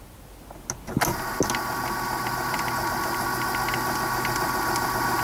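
Two sharp knocks about a second in, then a steady mechanical hum made of several fixed tones.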